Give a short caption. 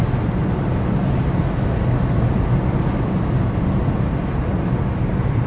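Steady low road noise inside a car cruising at motorway speed: tyres on asphalt and wind, with the engine under it.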